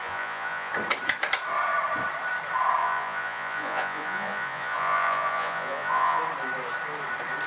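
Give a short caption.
Model diesel locomotive's sound unit sounding a multi-chime air horn in four blasts, the last two long.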